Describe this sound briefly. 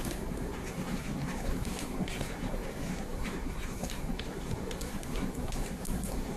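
A stylus writing by hand on a tablet: many short scratching strokes and light taps as a two-word phrase is written out, over a faint steady hum.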